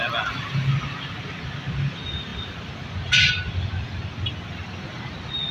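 Steady low rumble of road traffic, motorcycles and cars passing on a busy road, with one short, sharp hiss about three and a half seconds in.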